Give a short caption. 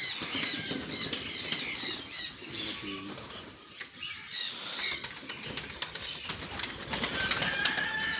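Pigeons flapping their wings in bursts in and around a rooftop loft, with high bird chirps scattered throughout.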